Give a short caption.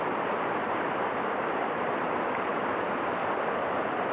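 Mountain stream rushing over boulders in white-water rapids, a loud steady rush.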